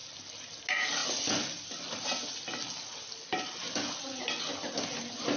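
Spatula stirring and scraping through a thick dal and keema mixture in a metal pot, with knocks against the pot. The mixture sizzles as freshly added yogurt is worked in, and the sizzling grows louder about half a second in.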